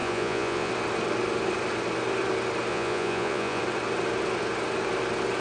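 A steady droning hum over constant hiss, unchanging in level.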